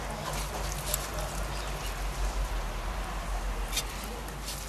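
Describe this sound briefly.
Large chunks of cabbage being packed by hand into an earthenware pot: scattered soft crackles and taps, over a low steady hum.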